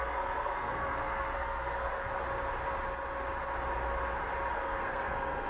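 Electric heat gun running steadily: a blowing hiss from its airflow with a steady whine from its fan motor, shrinking heat-shrink tubing over a wire connector.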